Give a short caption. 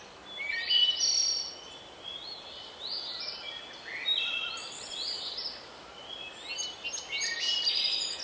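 Songbirds singing.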